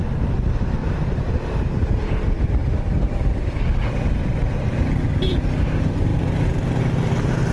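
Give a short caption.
Kawasaki Versys 650's parallel-twin engine running while riding, its pitch rising and falling a little with the throttle, over steady road noise.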